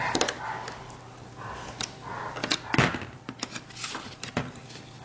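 Small clicks and taps of hands handling a plastic inline lamp switch and its screws during rewiring, with one louder knock about three seconds in.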